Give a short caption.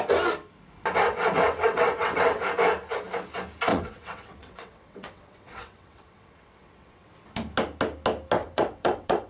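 Hand backsaw cutting a wooden board.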